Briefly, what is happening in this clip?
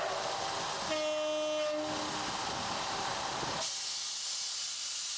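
Steam locomotive C11 325 sounding its whistle: a long chord blast whose pitch drops as it ends.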